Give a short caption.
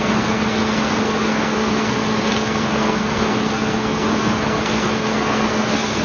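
Fire engine's pump engine running steadily under load, a constant hum, while it supplies hose streams, over a steady hiss.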